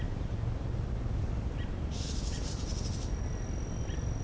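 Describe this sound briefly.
Summer outdoor ambience of insects and birds.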